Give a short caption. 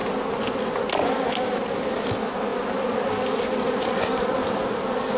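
Honeybees from a small colony in an opened hive, humming faintly and steadily. A few sharp knocks break in.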